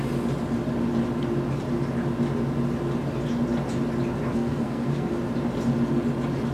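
A steady low machine hum that holds an even pitch throughout.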